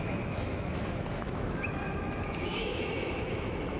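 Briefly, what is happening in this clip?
Futsal ball being kicked and bouncing on a gym floor, with short high squeaks of players' shoes and indistinct calls from players and bench, all echoing in a sports hall.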